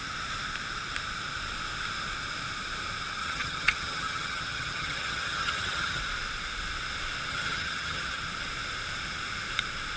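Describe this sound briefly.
Floodwater from a swollen, muddy river pouring over a concrete weir: a steady, unbroken rush of water.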